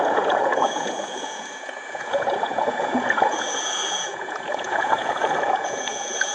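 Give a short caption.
Scuba diver breathing through a regulator underwater.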